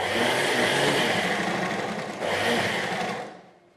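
Electric sewing machine running at speed, stitching a seam. It runs in two stretches with a brief break about two and a half seconds in, then stops shortly before the end.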